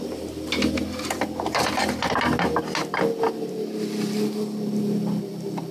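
Handling clicks: an irregular run of small sharp clicks and taps, clustered in the middle, over a faint steady hum.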